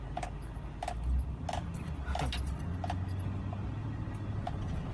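Inside a car driving slowly over a bumpy grass field: a steady low rumble of the engine and tyres, with light rattling clicks from loose things in the cabin as it jolts.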